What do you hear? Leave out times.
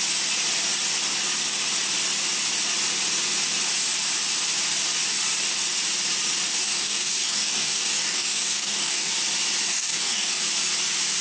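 Sawmill band saw running as small logs are fed through it: a loud, steady machine noise with a low hum, unbroken throughout.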